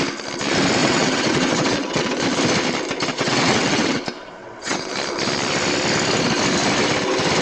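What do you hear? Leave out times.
Wood lathe running with a steady motor hum.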